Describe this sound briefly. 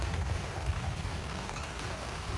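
Heavy rain drumming steadily on the tent's fabric, heard from inside the tent, with wind buffeting the tent in an uneven low rumble.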